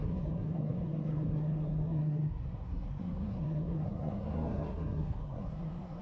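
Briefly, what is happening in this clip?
Straight-piped Peterbilt 389 semi truck's diesel engine, heard from inside the cab while driving.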